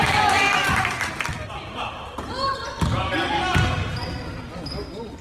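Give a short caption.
Sounds of a basketball game in a gym: a ball bouncing on the hardwood floor, with scattered shouts from players and spectators.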